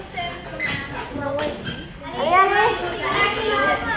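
Children's voices talking and calling over one another, with a louder burst of several voices about two and a half seconds in.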